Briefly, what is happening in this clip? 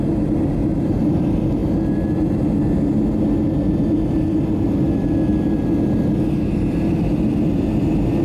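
Jet airliner cabin noise: a steady rumble of engines and airflow heard inside the cabin during the descent to landing.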